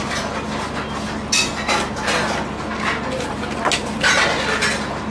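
Handling clatter on a repair workbench: an opened smartphone and small hard metal and plastic parts being set down and picked up, making a few sharp clicks and clinks. A steady low hum runs underneath.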